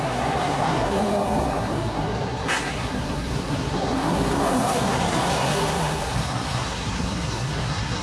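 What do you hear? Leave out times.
A loaded coal train led by a BNSF "Heritage II" EMD SD70MAC diesel locomotive approaches, its engines running louder as it nears.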